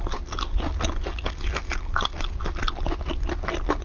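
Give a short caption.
Close-miked crunching and chewing of deep-fried breaded rolls: the crisp crust cracks as it is torn open and bitten, with dense small crackles throughout.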